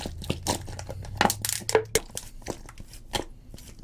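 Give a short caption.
Thin plastic water bottle crinkling and crackling as it is handled and squeezed: many sharp, irregular crackles.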